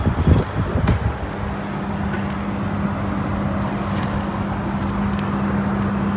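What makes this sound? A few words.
machinery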